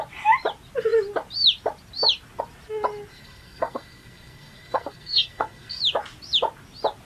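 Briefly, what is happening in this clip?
Newly hatched chick peeping: a run of high chirps, each falling in pitch.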